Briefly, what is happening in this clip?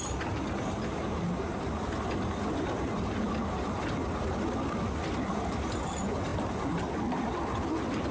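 A 2 ft gauge steam-hauled train running, heard from its carriage: a steady rumble of wheels on the track with faint ticks over the rail joints.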